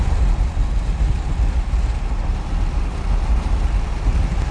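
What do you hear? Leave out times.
Road noise and wind buffeting on the microphone from a moving car: a steady low rumble and hiss.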